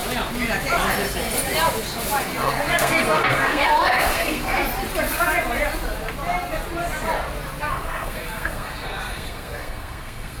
Walking through the market, Traffic Sound
Taitung County, Taiwan